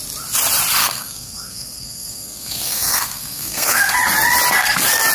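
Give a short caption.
Rustling steps through grass.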